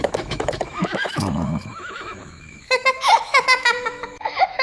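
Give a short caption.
A horse pulling a cart: hooves clip-clopping.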